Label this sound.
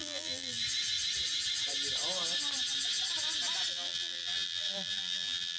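insects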